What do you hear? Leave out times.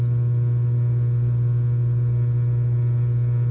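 ATR 72-600 turboprop heard from inside the cabin during the climb after take-off: the six-bladed propeller and Pratt & Whitney PW127 engine making a loud, steady low hum with a row of higher overtones.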